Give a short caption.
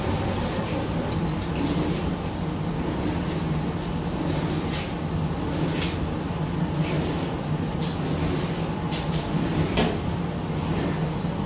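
Scattered light clicks and knocks from a faucet's braided sprayer hose, its metal fittings and a plastic utility sink being handled, over a steady low hum.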